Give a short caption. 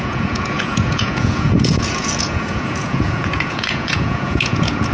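Plastic Lego bricks clicking and scraping as pieces are handled and pressed onto a baseplate: scattered light clicks.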